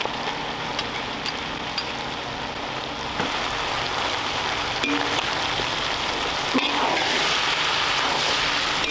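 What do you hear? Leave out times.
Metal spatula stirring and scraping chopped pig and cow innards in a large aluminium wok.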